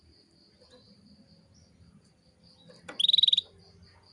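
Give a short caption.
Female canary giving short, sharp call chirps, about six spread irregularly, the calls a hen uses to call a male.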